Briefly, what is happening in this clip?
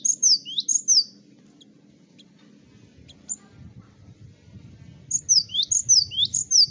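Cinereous tit (gelatik batu) singing.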